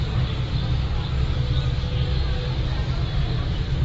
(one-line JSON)
{"title": "福德祠, Fengyuan District - In front of the temple", "date": "2017-01-22 11:59:00", "description": "In front of the temple, Bird calls, Market cries", "latitude": "24.25", "longitude": "120.72", "altitude": "222", "timezone": "GMT+1"}